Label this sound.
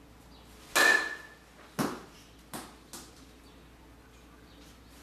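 baseball bat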